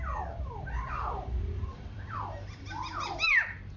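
Common hill myna giving a run of whistled calls that glide up and down in pitch, the loudest a high sweeping whistle about three and a half seconds in.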